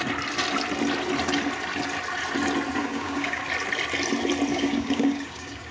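A steady rush of water with a low hum that comes and goes, dropping away near the end.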